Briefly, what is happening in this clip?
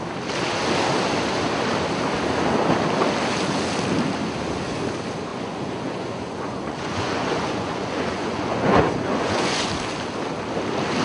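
Ocean surf washing ashore in slow swells, with wind on the microphone.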